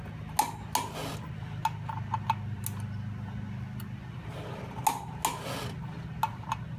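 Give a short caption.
Torque wrench and socket working the steel flywheel bolts being torqued to 108 Newton meters.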